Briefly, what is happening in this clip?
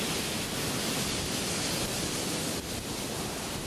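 Breaking ocean waves.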